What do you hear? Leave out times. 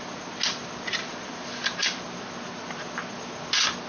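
Sharp plastic-and-metal clicks and clacks of an airsoft Hi-Capa pistol's slide and small parts being worked by hand.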